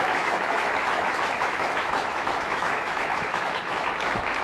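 Studio audience applauding a guest's entrance, a steady clapping that eases off near the end.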